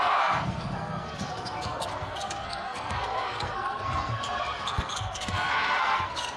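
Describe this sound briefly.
Live sound of a basketball game in an indoor arena: the ball bouncing on the court under a steady crowd din with voices.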